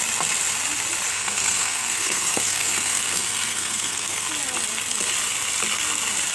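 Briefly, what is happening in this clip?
Locusts sizzling as they fry in a steel kadai, with a steady hiss and a metal ladle stirring through them. A few sharp clicks stand out at scattered moments.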